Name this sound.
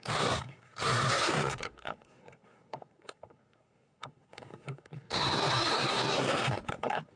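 power drill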